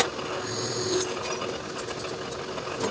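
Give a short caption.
Drill press boring a twist drill into a steel angle piece held in a machine vise: two sharp clicks.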